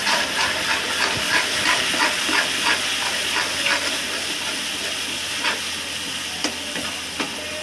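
Freshly added ground masala paste sizzling in hot oil in a kadai, with a metal spatula scraping and stirring against the pan. The sizzle slowly fades and the scrapes thin out toward the end.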